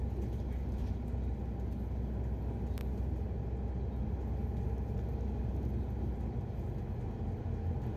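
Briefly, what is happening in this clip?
Cabin sound of an ADL Enviro 400 Hybrid diesel-electric double-decker bus on the move.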